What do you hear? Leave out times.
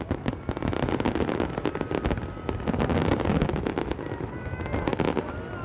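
Fireworks display going off: many sharp bangs in quick succession over continuous crackling from shells bursting overhead.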